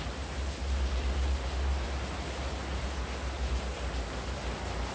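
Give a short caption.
Heavy rain falling into an open courtyard, with water pouring off the roof edge and splashing onto the tiled floor: a steady, dense hiss.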